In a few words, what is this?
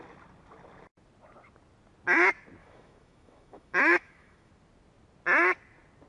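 duck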